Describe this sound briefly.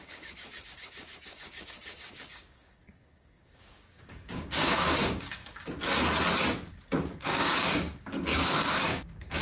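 A hand scraper dragged in repeated strokes along an old painted wooden window sash, rasping off flaking paint and dried glazing putty.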